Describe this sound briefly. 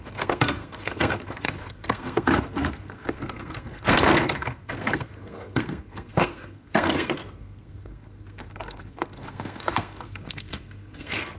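Cardboard box and clear plastic blister tray being handled.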